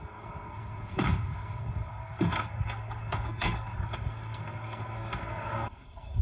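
Sharp knocks and clinks of a wooden plank garden gate and a metal pail's handle as someone passes through the gate carrying the pail, the loudest knock about half a second in, over a low steady hum. After a break about five and a half seconds in, a few soft footsteps.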